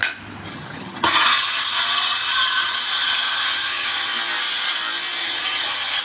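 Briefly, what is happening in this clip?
Makita XGT 40V CS002G cordless cold-cut metal circular saw with a 45-tooth blade cutting through 8 mm steel plate: after a few sharp clicks.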